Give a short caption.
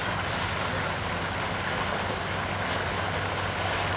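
Steady outdoor background noise, with a few faint short crisp strokes of grass being cut and pulled by hand with a sickle.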